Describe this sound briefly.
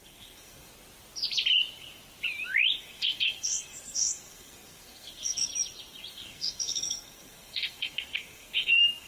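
Several birds calling in turn: short whistled chirps, quick up-and-down notes and rapid runs of clicking notes, separated by short quiet pauses.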